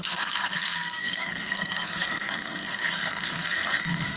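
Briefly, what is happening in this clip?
Hobart Handler 120 wire-feed welder laying a flux-core bead.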